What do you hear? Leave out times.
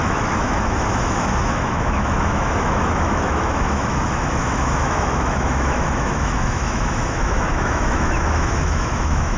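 Steady road traffic noise.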